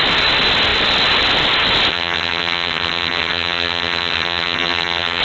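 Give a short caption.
Loud, steady hiss of static noise with no speech in it, broken only by a few faint clicks.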